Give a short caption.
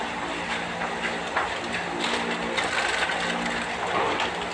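Electric stand fan running with a steady whir and a low motor hum.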